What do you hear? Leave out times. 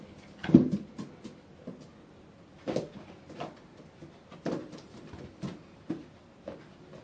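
Inflated rubber balloon batted and pushed by a kitten's paws, giving about ten irregular dull thumps and rubs.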